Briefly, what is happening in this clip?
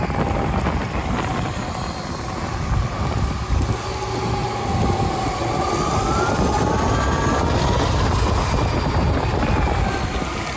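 Electric skateboard motors whining, the pitch rising and falling slowly with the board's speed, over wheels rumbling on rough concrete and heavy wind buffeting on the microphone.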